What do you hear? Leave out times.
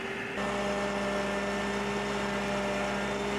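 Fire brigade turntable ladder truck's engine running steadily at idle with a constant hum.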